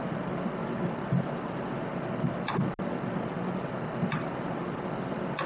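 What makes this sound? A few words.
clicks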